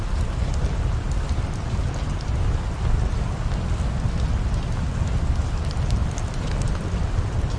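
Recorded steady rain, an even rushing noise that is heaviest in the low end, with scattered sharp drop ticks. It is the kind of rain track that subliminal videos lay over their hidden affirmations.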